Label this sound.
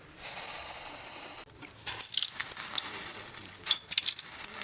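quenching steel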